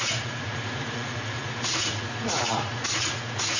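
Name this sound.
teletype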